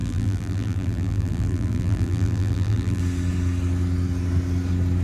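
An engine running at a steady speed: a low, even drone that holds the same pitch throughout.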